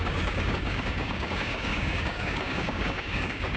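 Passenger train running past on the line: a steady rumble of wheels on the rails, with a hiss that grows stronger about one and a half seconds in.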